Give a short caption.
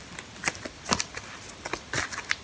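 Playing cards handled and dealt onto a cloth mat: a long run of soft clicks, flicks and slides as cards snap and brush against each other.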